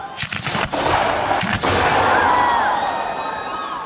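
Aerial fireworks shells bursting: a rapid string of sharp reports about half a second in, two more about one and a half seconds in, then a fading hiss.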